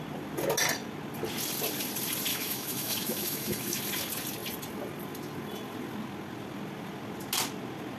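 Water running from a kitchen tap for about three seconds, with a sharp knock just before it and two short clicks near the end.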